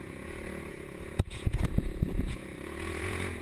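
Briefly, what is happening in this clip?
Race quad (ATV) engine revving up and down with the throttle, heard from an onboard camera, with rattling and clatter as it rides over rough ground.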